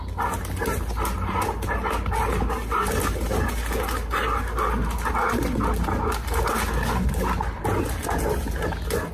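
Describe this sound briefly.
Large dogs panting hard while they jump up begging for food held over them, with scattered short clicks and scuffs.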